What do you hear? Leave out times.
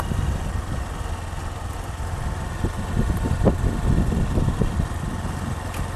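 Motorcycle engine running steadily at low speed.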